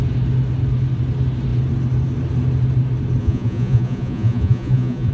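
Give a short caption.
Cabin drone of an ATR 42-600's twin Pratt & Whitney PW127M turboprop engines and propellers, heard inside the passenger cabin. It is a loud, steady low hum with no rise or fall, the engines at low ground power while the aircraft taxis.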